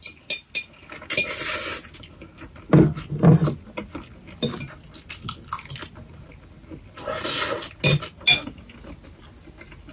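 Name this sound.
eating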